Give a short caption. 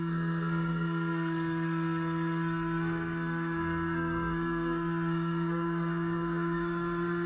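Finwing Penguin RC plane's electric motor and propeller running at a steady cruise throttle: a loud, steady whine heard from the camera mounted on the airframe, with wind rushing past.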